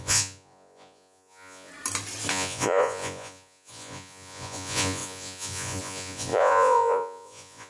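A dog barking twice, about three seconds in and again more loudly near the end, after a brief clatter of a spoon against a cooking pot at the start.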